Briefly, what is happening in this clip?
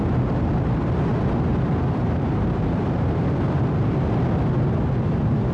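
Loud, steady machinery drone inside a car ferry's enclosed vehicle deck while the ship is still under way: engine and ventilation noise, deep and unbroken.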